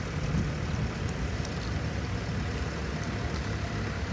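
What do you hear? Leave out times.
Steady engine drone and road noise of a vehicle driving along a dirt road, even throughout with no distinct events.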